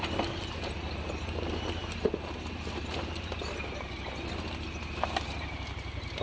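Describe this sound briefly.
Honda Pioneer 1000 side-by-side's parallel-twin engine running at low revs as it crawls over a rocky trail, with a steady, slightly wavering high whine over the rumble. Scattered knocks and clunks come as the wheels and chassis go over rocks and roots.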